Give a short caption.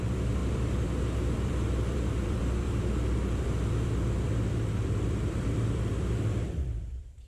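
A 2014 Toyota Tundra's engine being started on a failing battery.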